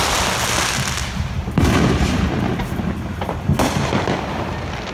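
Consumer fireworks going off: a sudden hissing burst that fades over about a second, a loud bang just under two seconds in with a rumble trailing after it, then a quick cluster of sharp cracks near four seconds.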